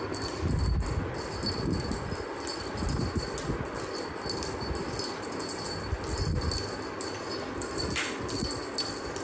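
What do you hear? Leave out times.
High-pitched tinkling of small chimes or bells, with many quick rings throughout, and a few soft low thumps now and then.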